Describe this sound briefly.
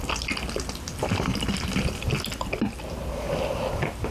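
Close-up eating sounds of spicy stir-fried instant noodles with melted cheddar: continuous wet chewing and lip smacking, broken several times by short, loud slurps as strands of noodles are sucked in.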